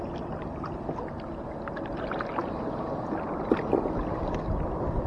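Water lapping and trickling against a kayak hull, with small scattered clicks and a sharper knock about three and a half seconds in.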